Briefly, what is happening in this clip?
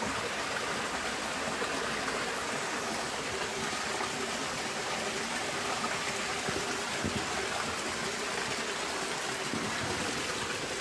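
Water running steadily through an old tunnel, a continuous even rush with a few faint ticks.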